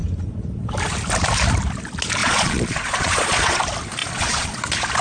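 Water splashing and sloshing, starting about a second in and going on with many sharp splashes, over a low rumble of wind on the microphone.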